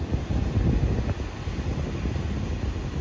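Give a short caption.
Passenger coach running on the rails, heard from an open window: a steady rushing rumble with irregular knocks as the wheels pass over rail joints and points.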